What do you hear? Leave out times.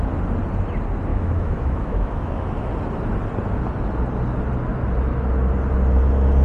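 Busy downtown street traffic.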